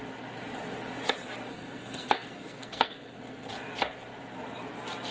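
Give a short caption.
Kitchen knife cutting through a head of green cabbage and striking an end-grain wooden cutting board. A few faint cuts come first.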